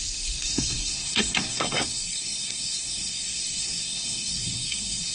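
Insects droning steadily in a high, even hiss, with a few light clicks about one and a half seconds in.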